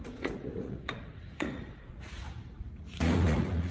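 Steel gear shafts and parts of a dual-clutch gearbox clinking sharply a few times as they are handled. About three seconds in comes one louder, longer clunk of heavy metal.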